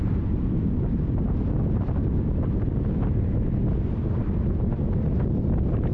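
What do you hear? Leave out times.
A car driving on a wet road in rain: a steady rumble of tyre and wind noise, with scattered short ticks.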